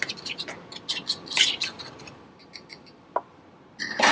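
Metal fork clicking and scraping against a ceramic bowl while stirring a thick seasoning paste, in quick light taps. The stirring stops about halfway, and a short scraping rustle follows near the end.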